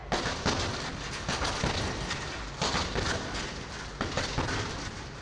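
Punches landing irregularly on an Everlast heavy bag, several sharp hits a few seconds apart over a steady hiss.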